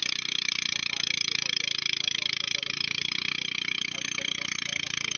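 Engine of a motorised rice thresher running steadily, with a continuous mechanical clatter and hiss.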